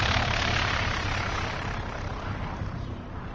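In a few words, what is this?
light aircraft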